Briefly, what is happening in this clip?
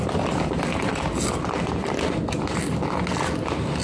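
Crunchy chips being bitten and chewed close to the mouth.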